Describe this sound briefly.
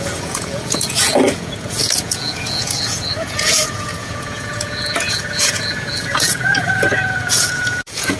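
Chickens clucking.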